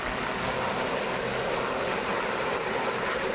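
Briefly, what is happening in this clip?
Westland Sea King helicopter flying a display, its turbine engines and rotor making a loud, continuous sound with a steady hum.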